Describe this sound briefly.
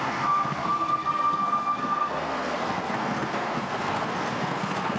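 Steady rumble of a ride-on miniature railway train rolling along its track, heard from aboard.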